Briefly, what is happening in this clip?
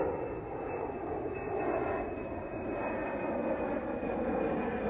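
Twin-engine jet airliner climbing out overhead after takeoff: a steady jet roar with a high fan whine that falls slowly in pitch as it passes.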